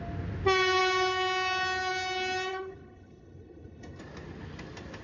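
GE-built GEK-class diesel-electric locomotive (GEK 4050) sounding one long horn blast of about two seconds, a steady pitched note, over the low rumble of the approaching train. Near the end, the wheels click over the rail joints as the carriages pass.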